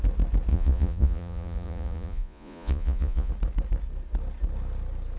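Skar Audio VXF-12 D4 12-inch subwoofer playing a loud bass demo track on a Taramps HD3000 amplifier, pushed to around 800 watts: deep bass with fast rhythmic pulses, a brief dip about two and a half seconds in, then pulsing again before a steady stretch.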